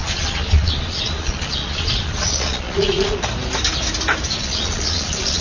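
Small birds chirping, with one low dove coo about two and a half seconds in. A low thump comes about half a second in, and a sharp click about four seconds in.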